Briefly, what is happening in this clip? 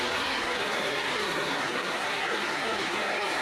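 Massey Ferguson 385 tractor's four-cylinder diesel engine running steadily under heavy load while pulling an overloaded trolley of sugarcane.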